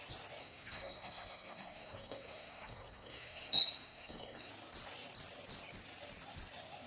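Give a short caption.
Caged kolibri ninja sunbird singing.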